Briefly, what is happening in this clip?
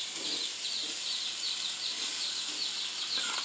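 Rice frying in a metal pan.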